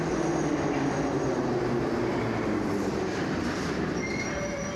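Ezh3 metro train arriving at the platform and braking to a stop: wheels rumbling on the rails under a falling hum, then high wheel and brake squeals in the last second or two.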